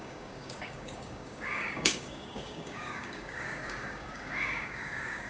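Crows cawing several times, a run of harsh caws between about one and a half and four and a half seconds in, with one sharp click about two seconds in.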